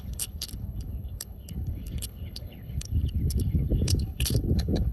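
Polished tumbled stones clicking against one another in a hand, in quick runs of sharp clinks, over a low rumble.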